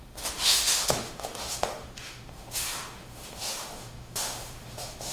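Several quick swishes through the air and feet shuffling and stepping on a training mat as a martial artist in a loose robe moves, with a couple of light taps.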